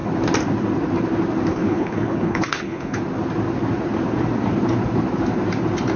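Steady low mechanical hum in the room, with a few sharp plastic clicks as a small battery compartment cover is worked with a screwdriver.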